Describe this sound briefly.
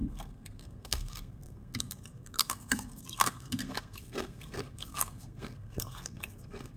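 A thin slab of ice being bitten and chewed.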